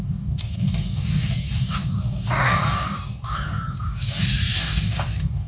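Cabin noise of a BMW i3 electric car rolling slowly on concrete: a steady low rumble with no engine note, and irregular surges of rushing hiss from about half a second in.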